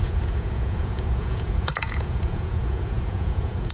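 Two sharp cracks about two seconds apart as a knife blade is pressed into a small piece of bone to split it.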